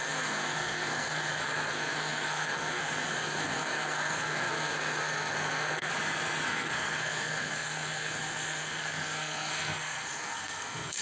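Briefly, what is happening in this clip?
Hot-air rework gun blowing steadily onto a graphics card's circuit board, reflowing solder to reattach a small capacitor: an even airy hiss over a low hum.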